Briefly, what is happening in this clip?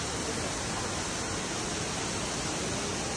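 Waterfall: a steady rush of falling water.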